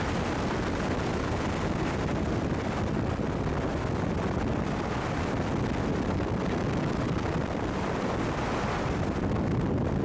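Steady rush of wind blowing over the microphone at road speed, with no clear engine note under it.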